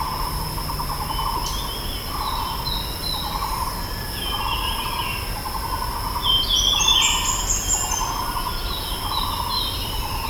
華龍巷, Yuchi Township, Nantou County - In the woods
Birds singing, in the woods